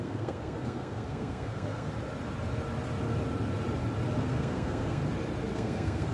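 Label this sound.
engine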